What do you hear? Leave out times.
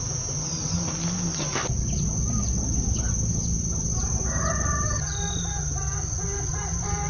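Chickens clucking over a steady, high-pitched insect drone.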